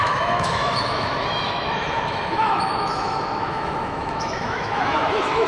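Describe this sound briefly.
A basketball dribbled and bouncing on a hardwood court, echoing in a large hall, with players' and coaches' voices calling out during play.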